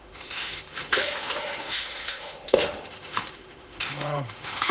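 Kitchen utensils and crockery clattering and scraping, with sharp knocks about a second in and again near three seconds.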